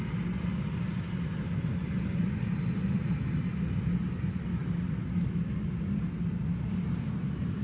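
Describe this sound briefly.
Steady low rumble of a taxi's engine and tyres heard from inside the cabin in city traffic, with brief car horn toots.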